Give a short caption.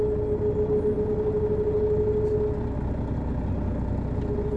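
Detroit Diesel Series 60 inline-six diesel of a 2002 MCI D4000 coach running steadily, heard on board with road noise.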